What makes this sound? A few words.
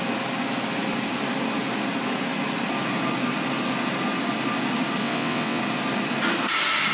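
ratchet strap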